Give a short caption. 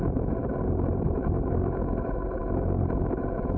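Steady loud rumble of wind and road noise on a bicycle-mounted camera while riding, with a faint continuous whine above it and no distinct events.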